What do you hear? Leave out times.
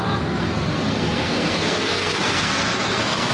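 Steady road and engine noise of a moving car.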